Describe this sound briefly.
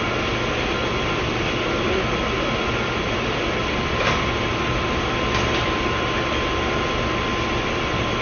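Battery-powered electric stacker's lift motor and hydraulic pump running with a steady hum.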